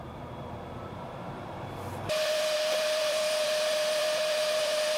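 A hot air rework station switches on about halfway through: a sudden, steady rush of blowing air with a constant whine. It is heating the board to lift off the Wi-Fi chip, whose pins have just been loaded with low-melt solder.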